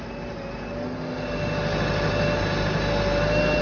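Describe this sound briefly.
A JCB 3DX backhoe loader's diesel engine driving on a road, with tyre noise.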